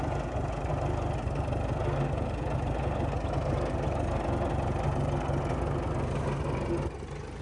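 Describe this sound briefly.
Minneapolis-Moline Model R tractor's four-cylinder engine running as the tractor is driven slowly.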